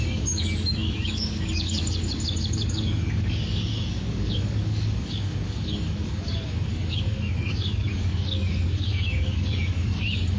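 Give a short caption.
Small birds chirping and trilling repeatedly over a steady low background hum, with a couple of faint clicks.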